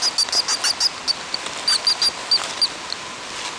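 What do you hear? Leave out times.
Pet mouse pups squeaking in short, high chirps that come in clusters, with brief rustles of wood-shaving and tissue bedding as the mother moves over them in the nest.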